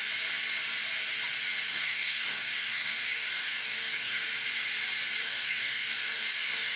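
Steady rushing hiss of water flowing through a residential water softener's Autotrol control valve in backwash, the flow reversed up through the resin tank to lift the resin and flush out accumulated iron and hardness. A faint steady hum lies under the hiss.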